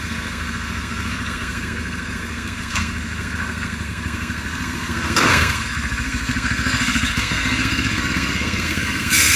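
Motorcycle engines running in a paddock: one starts up right at the beginning and runs steadily. About five seconds in there is a sudden, much louder burst as a bike passes close by, and the sound swells again near the end as another bike rides past.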